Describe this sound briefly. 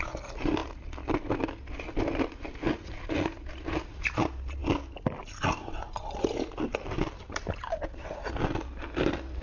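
Ice being bitten and chewed, a quick run of crisp, irregular crunches one after another.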